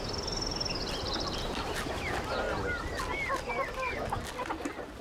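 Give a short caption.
Hens clucking and calling in short notes as they crowd in to be fed, with scattered light ticks.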